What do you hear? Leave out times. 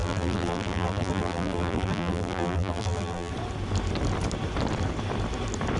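Wind rushing over the microphone of a bicycle-mounted action camera at racing speed, with road noise from the tyres, steady throughout. A few sharp clicks stand out.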